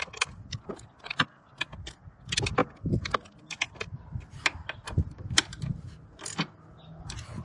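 Irregular light metallic clicks and clinks of hand tools and fasteners as the throttle body is refitted to the engine's intake.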